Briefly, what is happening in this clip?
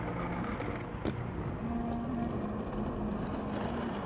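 Inline skate wheels rolling over rough concrete pavement, with a couple of sharp clacks from skates hitting ledges in grinds and landings.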